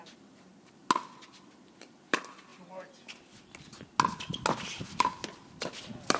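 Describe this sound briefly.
Pickleball rally.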